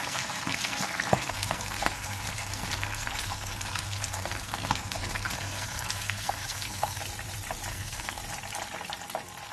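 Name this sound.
frying oil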